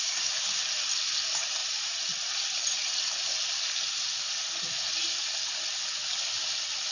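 Mint and coriander leaves, with tomatoes and green chillies, sizzling in hot oil in a metal pan as they wilt: a steady hiss with a few faint ticks.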